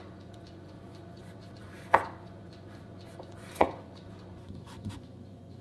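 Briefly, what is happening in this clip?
Chef's knife cutting through raw butternut squash onto a wooden cutting board.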